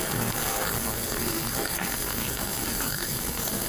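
Steady background hiss with a few faint, scattered clicks and taps.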